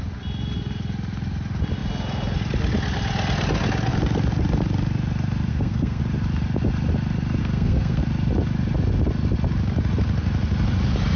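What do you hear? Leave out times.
Motorcycle and scooter engines running steadily close by.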